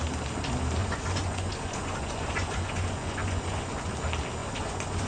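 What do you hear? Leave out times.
Kimchi pork-bone stew boiling down in a pot on a portable gas burner: a steady crackling, bubbling hiss, with a low hum underneath.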